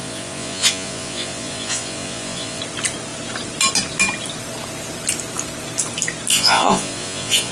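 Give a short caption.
Eating sounds.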